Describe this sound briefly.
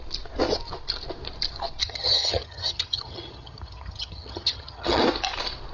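Close-up mouth sounds of eating wide flat noodles in spicy soup: wet chewing and smacking with many sharp irregular clicks, broken by several longer slurps.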